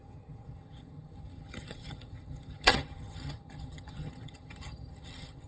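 Cloth bandoleer with nylon webbing straps being handled and laid flat on a wooden floor: rustling of the fabric and straps, with one sharp knock about halfway through and a lighter tick a little later.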